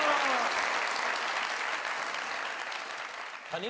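Studio audience applause and clapping, dying away gradually over the few seconds.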